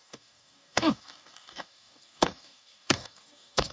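Machete chopping into the hard husk of a red-spined Dayak durian to split it open: about six sharp strokes, roughly one every two-thirds of a second, the first one faint.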